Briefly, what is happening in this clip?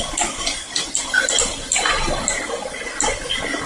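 Computer mouse clicking: a scatter of short, light clicks, some in quick pairs, over faint hiss.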